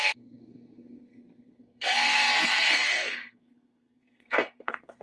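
Small cordless lithium-ion screwdriver with a drill bit whirring as it bores a hole into a dried egg gourd, in two short runs: a half-second burst, then a run of about a second and a half that spins up to a steady whine and winds down. A few light clicks and knocks follow near the end.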